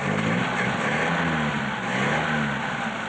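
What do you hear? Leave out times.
Small vintage car engine revving up and down repeatedly while reversing, as the car is backed up to free it from another car after a collision.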